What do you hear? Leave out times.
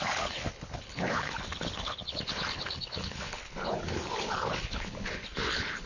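Two American bulldogs playing rough as they chase a thrown tire, with irregular bursts of dog noise and a few sharp knocks.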